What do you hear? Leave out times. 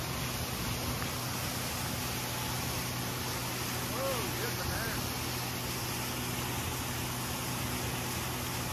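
Mercury outboard motor running at speed, a steady low hum over wind and rushing wake water.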